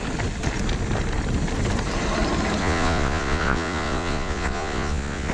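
Mountain bike riding down a dirt trail: wind buffeting the microphone over steady tyre noise, with scattered clicks and rattles from the bike.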